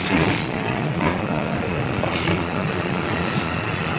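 Two knocks and a small click of a heavy 60 V 2 kW electric motor being handled and stood upright on a wooden workbench, the first knock the loudest, over steady background noise.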